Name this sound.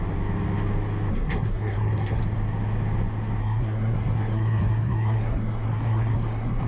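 race car engine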